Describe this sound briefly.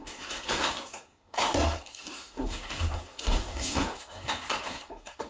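Corrugated cardboard flaps of a large box being pulled open and bent back.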